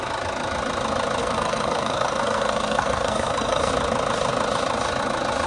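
Mitsubishi Canter 110 PS four-cylinder diesel engine idling steadily with a rapid diesel clatter. Its inline injection pump has just been tuned, with the setting left at the original so that it runs smooth rather than harsh.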